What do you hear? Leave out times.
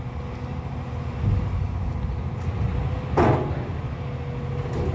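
Heavy diesel demolition machinery running steadily, with several short crashes and scrapes of debris.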